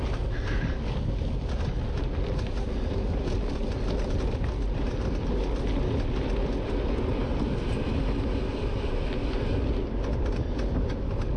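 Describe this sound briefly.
A cyclocross bike ridden fast over rough ground, with wind rushing on the microphone, steady tyre noise, and many small rattles and knocks from the bike.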